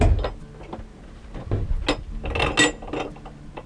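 Metal parts of a removable RV TV wall mount knocking and clinking as the TV and its bracket are handled and lifted off the wall plate. There is a knock near the start, a few more around the middle, and the loudest is a ringing metallic clink near the end.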